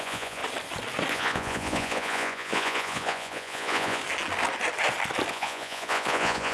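White latex twisting balloon squeaking and rubbing as it is twisted into a string of small bubbles, a run of short crackly squeaks.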